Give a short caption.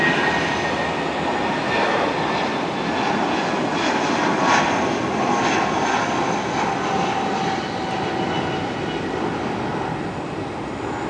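Airbus A319's twin IAE V2500 turbofans at takeoff thrust through the takeoff roll and climb-out.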